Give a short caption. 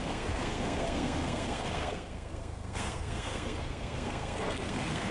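Wind buffeting the microphone over sea water washing around a small boat.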